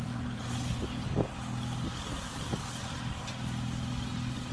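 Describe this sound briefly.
A vehicle engine running steadily at a constant pitch, with a few light knocks.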